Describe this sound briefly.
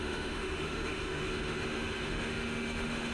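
Outboard motor pushing a jon boat under way, running at a steady speed.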